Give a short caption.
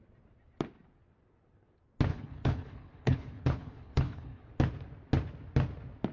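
Daytime aerial fireworks bursting overhead.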